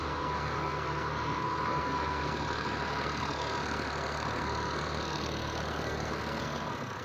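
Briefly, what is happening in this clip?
Al-Ghazi tractor's diesel engine running under load, driving a 60-blade PTO rotavator through the soil, with a steady high whine over the engine note.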